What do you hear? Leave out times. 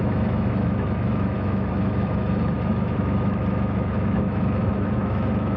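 Aixam Mega Multitruck's small two-cylinder Kubota diesel engine droning steadily, heard from inside the cab while the van drives along.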